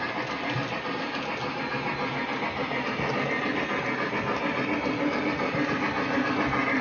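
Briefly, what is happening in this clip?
Lionel LionChief Plus 2.0 O gauge model steam locomotive running, its onboard sound system playing a continuous steam chuff.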